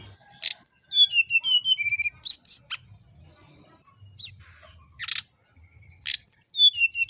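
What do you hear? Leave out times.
Brown-chested jungle flycatcher singing.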